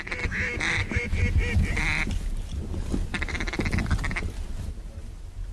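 Mallard-style quacking in rapid series: a run of calls lasting about two seconds, then a shorter run about a second later, over a low steady rumble.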